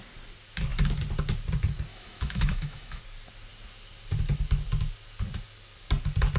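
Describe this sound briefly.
Typing on a computer keyboard in several quick bursts of keystrokes with short pauses between them.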